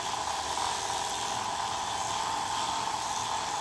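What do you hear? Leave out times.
Corded electric pet clippers running with a steady buzz, shaving through a Persian cat's long fur.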